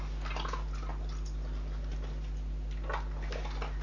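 Dog chewing and crunching small hard duck-meat treats, a scatter of short crunches and clicks, most of them in the first second and again from about three seconds in.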